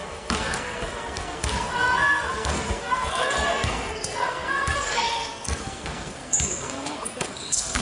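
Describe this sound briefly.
A basketball being dribbled and bouncing on a hardwood gym floor during a game, with repeated knocks. Players and onlookers call out, and the sound echoes around the large hall.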